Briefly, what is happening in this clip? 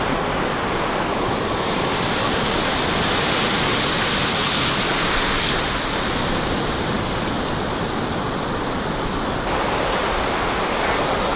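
Ocean surf: breaking whitewater rushing and washing through shallow water, heard close up, with wind buffeting the microphone.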